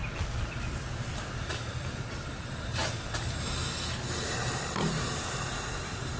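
Knife and hands working raw beef strips on a wooden cutting board: a few light taps and clicks, with one sharper tap about four and a half seconds in, over a steady low background hum.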